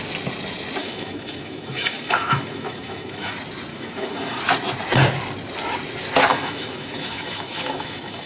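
Sheets of glossy printer paper being handled and lifted with gloved hands: soft rustling and sliding, with one sharp tap about five seconds in and a smaller one a second later.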